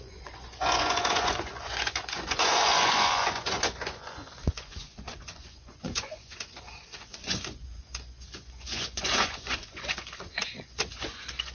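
Rustling and handling noise as a cloth baby carrier and bags are shifted about on a woven bed mat, with scattered light clicks and knocks on bamboo. The loudest rustle comes about two to three seconds in.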